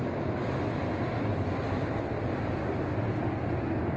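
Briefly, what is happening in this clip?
A pack of dirt late model race cars racing on a dirt oval, their V8 engines merging into one loud, steady din.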